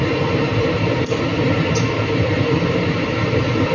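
A steady machine-like hum fills the room throughout. Over it come two short, crisp snips, about a second and two seconds in: kitchen scissors cutting through a large fish.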